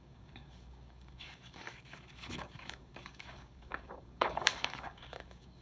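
Paper pages of a large picture book being turned and handled, rustling and crinkling in short uneven scrapes, loudest about four and a half to five seconds in.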